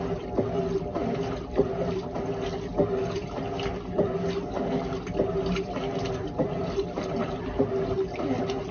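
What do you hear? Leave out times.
Top-loading Electrolux Turbo Limpeza 10.2 kg washing machine agitating a full tub of water and clothes: steady sloshing and splashing over a constant motor hum.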